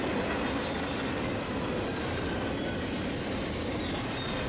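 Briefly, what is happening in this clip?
Double-stack intermodal freight train passing close by: a steady loud rumble and clatter of wheels on rail.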